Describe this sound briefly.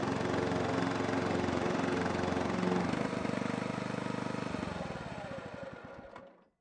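Walk-behind petrol lawn mower engine running steadily.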